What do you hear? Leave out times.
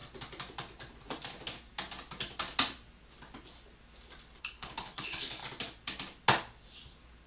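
Irregular handling noises.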